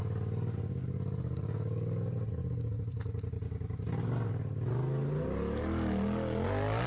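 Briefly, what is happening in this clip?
An off-road UTV's engine revving up and falling back again and again under load as it works to climb a rock ledge. The pitch rises and falls in repeated surges.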